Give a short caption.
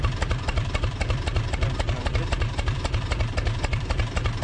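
UTB U445 tractor's four-cylinder diesel engine idling steadily with an even low chugging, shortly after a cold start.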